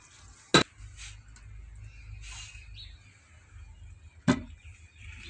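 Lidded metal cooking pot knocking and clanking as it is handled and lifted off a wood fire: three sharp clanks, two close together at the start and another near the end.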